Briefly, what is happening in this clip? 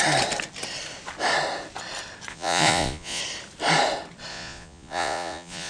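Mountain biker breathing hard after a steep climb.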